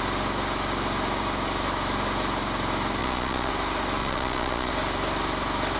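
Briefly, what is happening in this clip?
Engine of a chainsaw mill running steadily at one constant speed, with no change in pitch or level.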